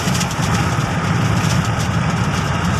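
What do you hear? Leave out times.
Steady road and engine noise inside a car's cabin while driving at highway speed, a constant low rumble with tyre hiss and no distinct events.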